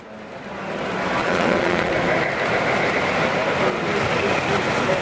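Toy electric trains running on three-rail tinplate track: a steady rumble of wheels and motors. The sound drops away suddenly just after the start and swells back over a second or so.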